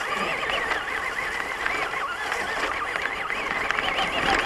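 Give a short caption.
Traxxas Stampede RC truck's electric motor and gears whining as it drives over grass, the pitch wavering up and down with speed, heard from a camera mounted on the truck.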